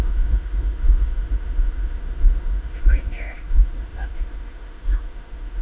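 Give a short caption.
Gusty low rumble of wind buffeting a head-mounted action-camera microphone while a hiker walks along the cliff path.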